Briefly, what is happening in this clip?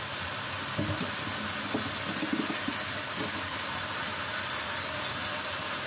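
Kitchen tap water running into a plastic colander of sweet potato leaves in a stainless steel sink.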